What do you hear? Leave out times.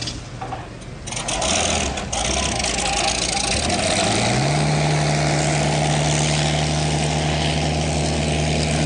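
Vintage unlimited hydroplanes' Allison V-12 aircraft engines running at racing speed, a steady deep drone.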